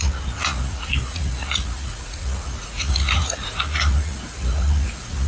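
Computer keyboard keys clicking in short scattered runs, with a cluster of keystrokes a little past the middle, over a low background hum that swells and fades.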